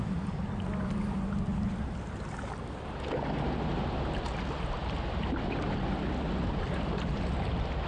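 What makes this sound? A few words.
kayak paddle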